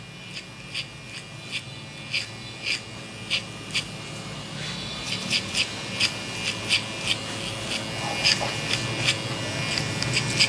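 Cordless hair clipper running steadily, cutting over a comb at the nape, with irregular light clicks one or two times a second. It grows a little louder toward the end.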